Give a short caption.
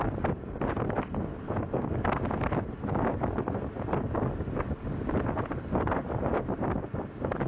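Wind buffeting the microphone in constant, gusty rushes on the deck of a coaster ship under way, with a faint steady engine hum underneath.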